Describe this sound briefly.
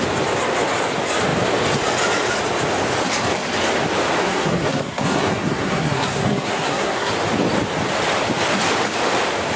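Autorack freight cars rolling past close by: a steady rushing noise of steel wheels on rail that keeps on without a break.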